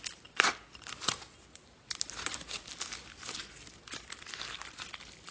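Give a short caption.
Glossy slime with soft clay pieces mixed in, squished, stretched and folded by hand: irregular sticky crackling, popping and tearing.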